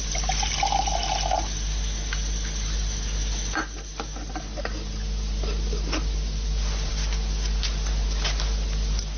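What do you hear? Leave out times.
Household sounds.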